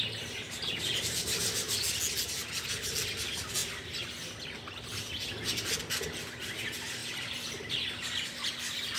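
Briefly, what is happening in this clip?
A flock of budgerigars chattering and chirping continuously, with many quick small clicks of beaks pecking at seed in a feed bowl.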